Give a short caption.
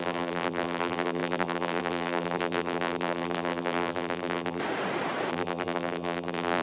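Shallow rocky stream rushing steadily over stones.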